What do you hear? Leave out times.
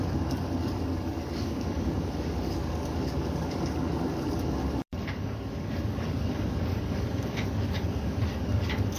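Steady drone of workshop machinery running.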